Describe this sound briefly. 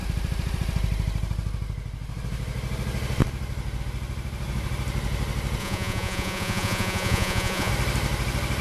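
Honda Faze 250 scooter's single-cylinder four-stroke engine running.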